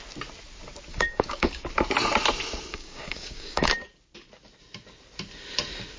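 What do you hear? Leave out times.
Hand work on a Ducati 848's radiator as it is dropped forward off its mount: scattered clicks, knocks and scrapes of plastic and metal parts.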